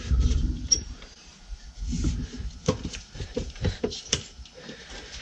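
Metal engine parts being handled: a VW Type 1 cylinder head and its surrounding tinware wiggled by hand to work the head loose. Low rumbling handling noise at first, then scattered light clicks and knocks.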